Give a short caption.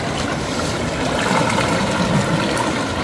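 Steady rushing of a large river's flowing water.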